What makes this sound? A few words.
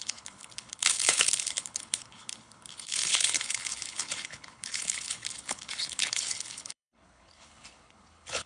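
slime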